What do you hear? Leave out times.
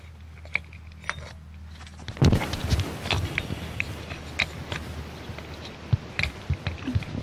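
Scattered sharp clicks and knocks of handling.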